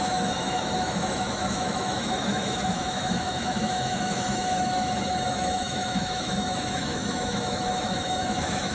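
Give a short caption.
Machinery of an orange washing and elevator-conveyor line running steadily, with a steady whine running under the noise.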